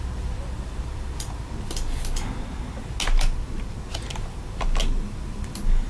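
Irregular clicking of computer keys being pressed, about a dozen scattered clicks beginning one and a half seconds in. The loudest come in a quick pair about three seconds in and again near the end, each with a dull thump under it.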